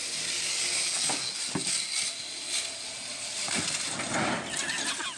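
Zip-line trolley running along its cable, a rattling whir that grows louder, with several sharp knocks.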